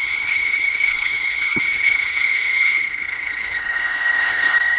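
Spiral carbide end mill on a mini mill cutting brass, a steady high-pitched squeal as the cutter struggles pushing into a corner. About three seconds in the sound thins out and the main tone steps slightly lower, still steady.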